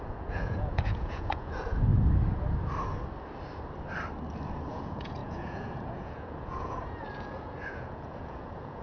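Steady wind noise on a helmet-mounted camera's microphone, swelling in a louder low gust about one and a half seconds in, with a few light clicks and faint short chirp-like tones over it.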